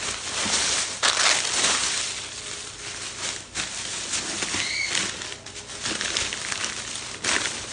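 Plastic shopping bag and packaging crinkling and rustling in uneven bursts as items are rummaged through and pulled out. A brief high chirp about five seconds in.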